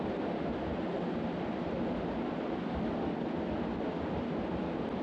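Steady rush of flowing river water, an even hiss with no breaks or changes.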